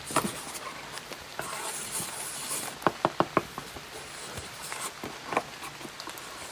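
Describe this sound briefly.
Handmade paper crafts being handled: paper rustling and scratching, with scattered sharp taps and clicks of paper claw finger caps against a folded paper box.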